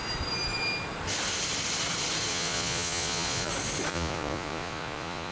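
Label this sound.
diesel railcar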